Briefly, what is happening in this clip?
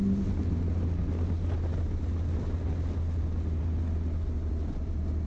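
Motorcycle engine running at a steady cruise under a heavy low rumble.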